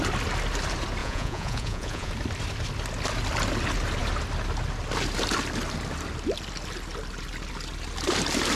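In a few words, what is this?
waves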